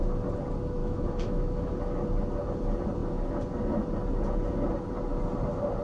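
Narrow-gauge railway carriage running along the track: a steady rumble with a constant hum, and one faint click about a second in.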